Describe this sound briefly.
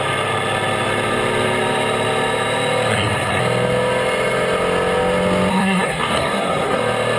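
Triumph Tiger 800's three-cylinder engine running under way, its pitch rising and falling as the bike accelerates and eases off through bends.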